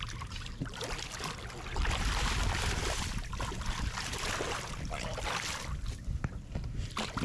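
Water splashing as a small hooked sturgeon thrashes at the surface beside the boat, with wind rumbling on the microphone. The splashing and rumble are loudest about one and a half to three seconds in, and a couple of sharp clicks come near the end.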